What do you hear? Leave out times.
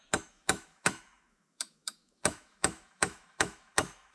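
Wood being chopped by hand, sharp blows on wood.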